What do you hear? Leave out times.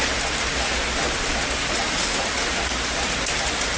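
Steady heavy rain falling, with many sharp individual drop ticks over an even hiss and a low rumble underneath.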